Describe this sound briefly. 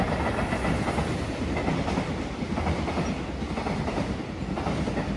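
A JR Freight container train hauled by an EF210 electric locomotive passes close by. The wheels rumble on the rails with a regular clickety-clack over the rail joints.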